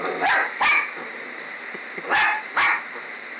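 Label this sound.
dog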